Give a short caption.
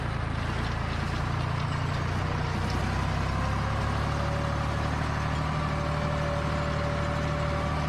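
Deutz 5206 tractor's air-cooled three-cylinder diesel running steadily under load, heard from inside the cab.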